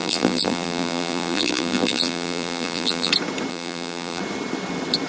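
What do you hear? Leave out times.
Pen writing on paper: faint, short scratchy strokes in several small clusters, over a faint steady high-pitched tone.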